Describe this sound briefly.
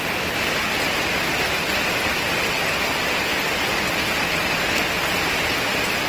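Steady rain falling, an even hiss throughout.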